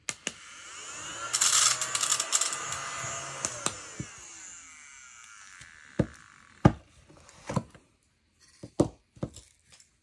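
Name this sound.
craft tool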